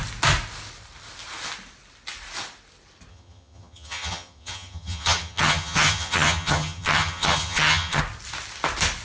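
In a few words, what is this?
popping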